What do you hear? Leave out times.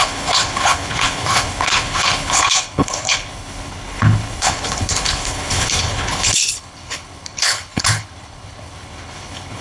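Irregular light metallic clicks and taps as a spanner works the mount of a Kodak Retina IIIc's shutter and lens assembly and the small metal parts are handled, over a faint steady hum.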